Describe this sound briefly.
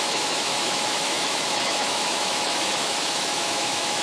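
Steady factory machinery noise: an even hiss with a faint steady whine.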